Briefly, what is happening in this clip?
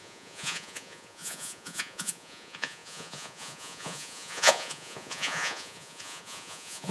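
A damp cloth rag being rubbed over a mahogany chair's wooden posts and rails.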